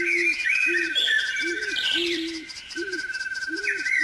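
Nature ambience of songbirds chirping and warbling over a steady pulsing insect-like trill that breaks off and resumes. Beneath them a low hooting call repeats about twice a second.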